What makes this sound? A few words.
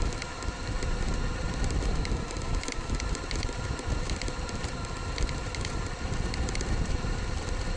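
RC truck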